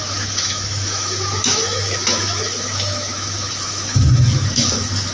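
Batter-coated cauliflower pieces deep-frying in hot oil in a kadai: a steady, quiet sizzle with a few sharp ticks scattered through it and a brief low rumble a little after three and a half seconds in.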